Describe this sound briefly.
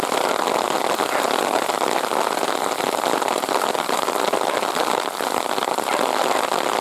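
Steady hiss of heavy rain, blended with the broad rush of a Boeing 777-300ER's GE90 jet engines as the airliner rolls out after landing.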